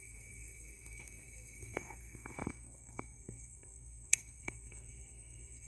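Scattered soft taps and knocks from fishing tackle as a topwater frog lure is worked for snakehead, the sharpest about four seconds in, over a steady high whine.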